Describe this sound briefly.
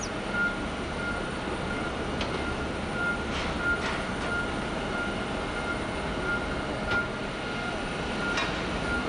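Airport ground equipment working during cargo unloading from an airliner.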